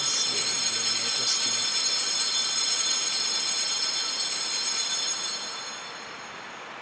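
Altar bells ringing at the elevation of the chalice during the consecration, a sustained high ring that fades out about six seconds in; a fresh ring starts near the end.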